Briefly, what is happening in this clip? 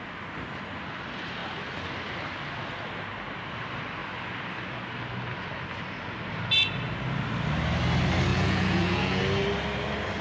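Road traffic on a city street.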